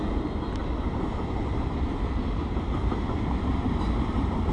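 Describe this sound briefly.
Freight train cars rolling steadily past a grade crossing, a continuous rumble and rattle of cars on the rails.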